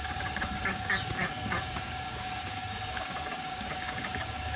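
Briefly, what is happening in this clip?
Domestic duck and her ducklings calling.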